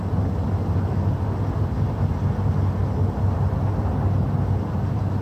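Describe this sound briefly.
Steady low rumble of outdoor background noise, even throughout.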